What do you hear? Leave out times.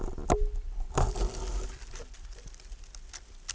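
Dry corn leaves and husks rustling and crackling in irregular clicks and snaps as they are brushed, over a low rumble.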